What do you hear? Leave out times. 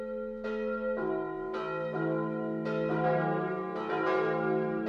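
Full peal of cast-steel church bells starting up.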